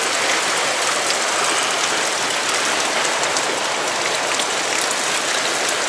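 Fast-flowing river water rushing and churning below a concrete bank, a steady even rush.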